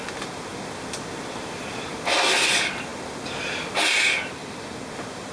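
Two short puffs of breath blown across a laptop motherboard to clear dust, about one and a half and three and a half seconds in.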